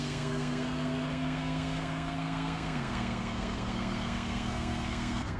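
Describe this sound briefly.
Pickup truck's V8 at full throttle in a roll race, heard from inside the cab: the engine pitch climbs and falls back at each upshift.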